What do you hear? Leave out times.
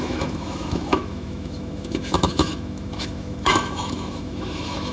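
Brownie batter being scraped out of a stainless steel mixing bowl into a metal baking pan with a spatula: irregular scrapes and sharp clinks of utensil and bowl against metal, a dozen or more scattered through the stretch.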